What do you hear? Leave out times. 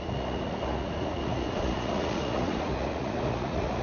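New York City subway train running past the platform.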